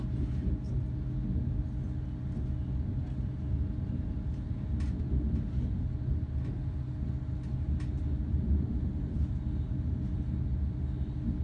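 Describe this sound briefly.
Cabin sound of a Hitachi intercity train moving through a station: a steady low rumble from the wheels and running gear with a constant hum, and occasional sharp clicks.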